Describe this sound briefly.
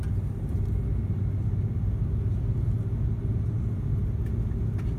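Steady low rumble and hum of an Airbus A330-300 taxiing, heard inside the cabin, its Rolls-Royce Trent 700 engines running at low power. A few short clicks and knocks sound over it.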